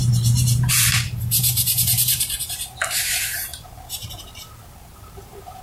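Felt-tip marker scribbling on paper in quick back-and-forth strokes, colouring in a small area: several short, scratchy spells over the first four seconds or so, then it stops.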